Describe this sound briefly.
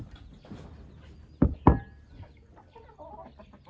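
Domestic chickens clucking.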